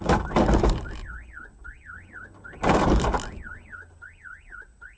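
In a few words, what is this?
car alarm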